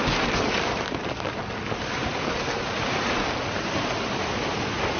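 A large plastic poly tarp rustling and crackling as it is dragged off the fabric roof of a portable garage tent, with a few sharp crackles at the start and then a steady sliding rustle.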